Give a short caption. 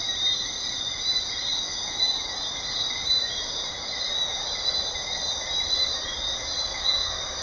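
Chorus of crickets and other night insects: several steady, shrill trills layered at different high pitches, pulsing rapidly throughout.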